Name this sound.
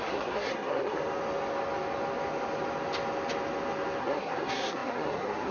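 lathe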